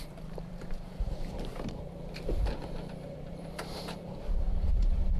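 Pickup truck engine idling with a steady low hum, with footsteps and light knocks close by. A louder low rumble comes in over the last second or so.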